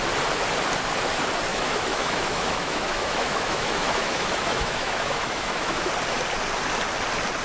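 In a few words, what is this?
waterfall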